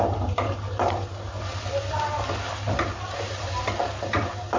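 Wooden spatula stirring onion, tomato and spices frying in oil in a kadhai: a steady sizzle, with the spatula knocking and scraping against the pan about six times.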